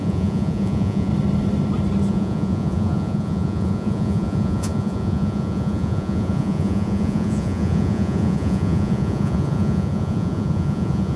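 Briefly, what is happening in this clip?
Cabin noise inside a Boeing 777-200 during its descent to land, heard from a seat by the wing: the turbofan engines and rushing air make a steady low drone, with a thin steady whine above it.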